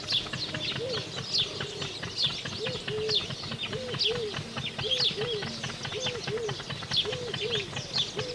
Unnamed Road, Sudan - water pumps along the river Nile-
During a picknick i heared these water pumps struggling to keep Sudan fertile.